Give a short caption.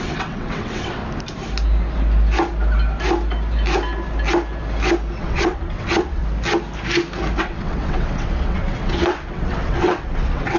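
Kitchen knife cutting vegetables on a plastic cutting board.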